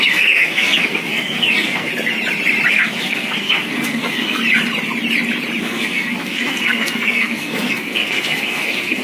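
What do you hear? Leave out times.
A flock of 23-day-old broiler chickens peeping continuously, many short, high, falling calls overlapping into a steady chorus.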